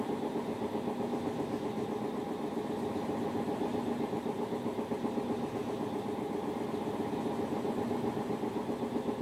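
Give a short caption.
SATA 5000 RP compressed-air spray gun hissing in long trigger pulls while paint is sprayed.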